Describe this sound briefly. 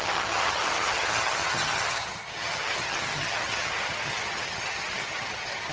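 Audience applauding, a steady patter of many hands that slowly dies down.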